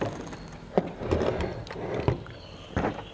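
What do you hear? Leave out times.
A SUN 2000 inverter power board, with its heatsink and wiring attached, being turned over and set down on a wooden table.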